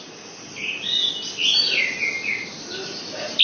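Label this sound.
thrush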